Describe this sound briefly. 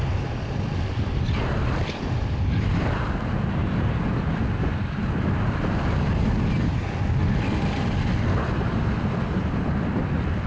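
Airflow buffeting the microphone of a camera carried by a paraglider in flight: a steady low rumble of wind noise that swells and eases in gusts.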